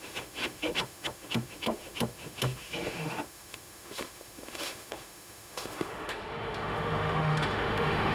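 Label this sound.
slick, tractor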